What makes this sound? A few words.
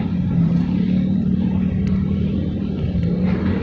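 engine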